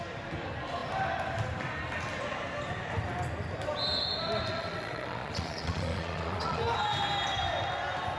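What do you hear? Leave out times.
Indoor gym din during volleyball play: balls being hit and bouncing, with sneakers squeaking on the court floor about a dozen times, over steady chatter from players and spectators in a large, echoing hall.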